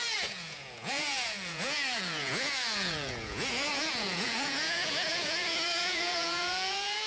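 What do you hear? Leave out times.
Kyosho Nitro Tracker RC truck's small two-stroke nitro engine revving up and down in quick throttle bursts as it is driven.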